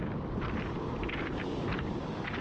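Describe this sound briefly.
Wind buffeting the microphone over the rush of surf.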